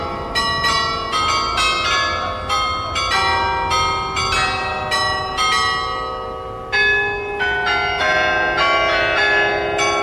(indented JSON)
{
  "title": "Verviers Carillon - Carillon, Notre Dame des Recollets",
  "date": "2008-11-13 00:57:00",
  "description": "Carillon of Notre Dame des Recollets in Verviers. \"Dieu protège la libre Belgique, et son roi.\" Front channels from double MS recording with Behringer B2 Pro (fig-8) and two SD condenser cardiods, EMU 1616m.",
  "latitude": "50.59",
  "longitude": "5.86",
  "altitude": "169",
  "timezone": "Europe/Berlin"
}